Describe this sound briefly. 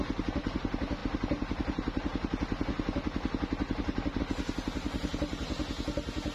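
Engine-driven portable circular sawmill running steadily with a fast, even chugging.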